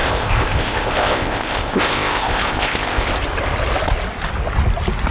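Small Lake Superior waves lapping against rocks and a pebble shore, with wind on the microphone. A couple of sharp clicks, about one and a half and three and a half seconds in.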